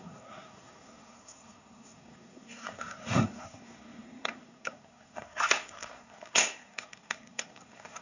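Metal wire beaters of a vintage hand mixer being pulled out of the mixer and handled: irregular metallic clicks and rattles. The loudest come a little past the middle and again around three-quarters of the way through.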